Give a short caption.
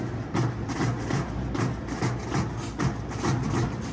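College marching band drumline playing a driving cadence: rapid snare and tenor drum strokes over a steady beat of heavy bass-drum hits, with crash cymbals.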